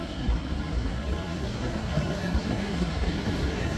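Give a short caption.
Amtrak passenger train led by a Siemens ALC-42 Charger diesel locomotive.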